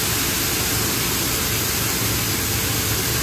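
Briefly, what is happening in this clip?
Steady hissing background noise.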